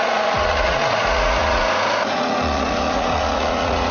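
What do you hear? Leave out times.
Reciprocating saw cutting through a car's sheet-metal roof, its motor running with a steady whine over the rasp of the blade.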